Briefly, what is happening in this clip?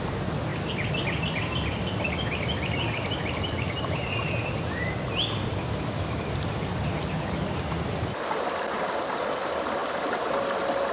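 Shallow rocky stream flowing steadily, with birds calling over it in short repeated whistles and a quick trill.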